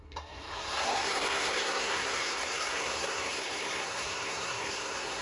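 Electric Jiffy Rogue ice auger starting up about half a second in, its motor whining up to speed. It then drills steadily through the ice at its slow shack-mode setting.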